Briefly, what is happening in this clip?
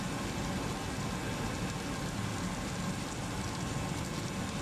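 Steady noise at a takoyaki stall, with an even hiss over a low rumble and no distinct single event.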